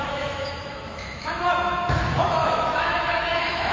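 Volleyball struck once with a dull thud about two seconds in, echoing in a large sports hall, while players' voices call out on the court.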